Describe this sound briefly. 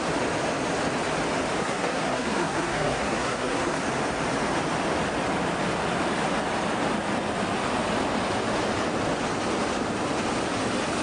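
Wastewater pouring over a concrete weir and churning into a concrete channel: a steady rush of falling, splashing water.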